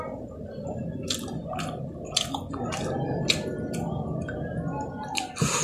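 Close-miked chewing of rice and crispy fried chicken, with steady wet mouth sounds. A few sharp spoon clicks come in the middle, and a short slurp near the end as the next spoonful goes in.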